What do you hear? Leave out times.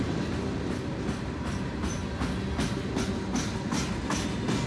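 Long freight train of empty flatcars rolling past close by: the steady noise of steel wheels on rail.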